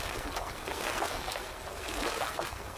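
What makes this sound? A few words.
waves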